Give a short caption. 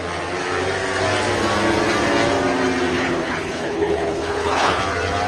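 Several MotoGP race motorcycles running at high revs, passing one after another. Their engine pitches overlap and keep sweeping down as bikes go by and rising again as they accelerate.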